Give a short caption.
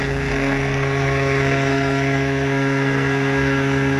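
Sport Cub RC model airplane's motor and propeller running at a steady, even pitch in flight, heard close from a camera mounted on the plane.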